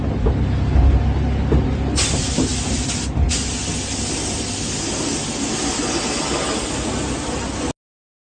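Cheap Harbor Freight air spray gun, fed by a compressor hose, hissing as it sprays paint. It starts about one and a half seconds in, stops briefly a second later, then runs steadily until the sound cuts off abruptly near the end.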